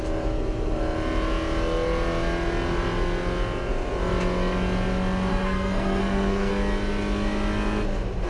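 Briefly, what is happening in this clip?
Porsche 944 race car's four-cylinder engine heard from inside the cabin while lapping a track, pitch climbing under acceleration and dropping at each lift or gear change, over and over.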